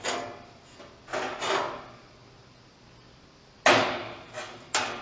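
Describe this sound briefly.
Plasma cutter hissing steadily as the CNC torch cuts 1/16-inch sheet steel.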